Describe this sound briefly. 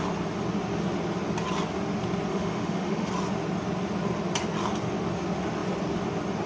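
Metal spatula scraping and knocking against a steel kadhai while stirring jackfruit and potato pieces in masala.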